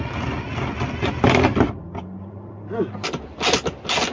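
Power-tool work on a bolted steel plate: a cordless drill hums with a couple of loud grinding bursts, then a run of short sharp clicks and clinks from hand tools turning the nuts.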